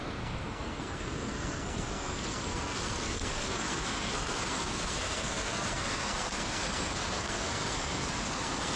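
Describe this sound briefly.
Wind blowing over the microphone.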